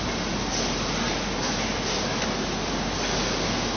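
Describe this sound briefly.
Citrus sorting and grading line running: a loud, steady machinery din with a low hum, as oranges roll along the conveyors.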